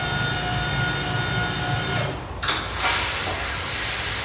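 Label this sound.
desk motor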